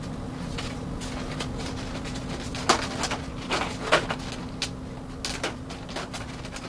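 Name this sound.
model parts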